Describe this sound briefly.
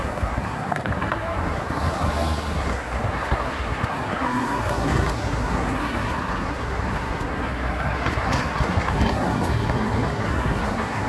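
Steady road traffic noise, with wind buffeting the microphone.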